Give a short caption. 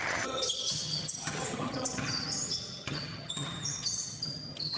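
Basketball being dribbled on a hardwood gym floor, with short high sneaker squeaks and players' voices calling out during play.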